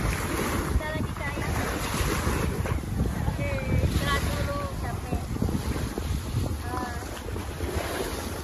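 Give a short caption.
Wind buffeting the microphone, with small waves washing onto a sandy shore.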